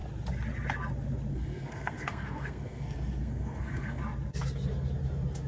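Inboard diesel engines of a 35-foot Caribbean gameboat running underway, a steady low drone, with a sharp click just after the start and faint voices now and then.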